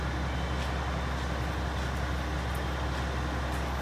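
Steady low hum and rumble of railway platform background noise, even and unchanging, with no distinct events.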